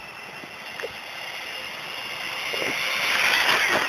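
High-pitched whine of a brushless-motor on-road RC car at speed, growing steadily louder as it approaches and peaking near the end as it passes, at around 50 mph.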